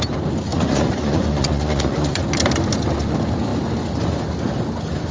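A knife hacking at a frozen plastic bottle of ice over a bucket of ice and beer cans: scattered sharp clicks and cracks over a steady low rumble.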